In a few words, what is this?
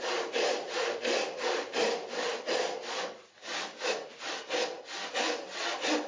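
frame saw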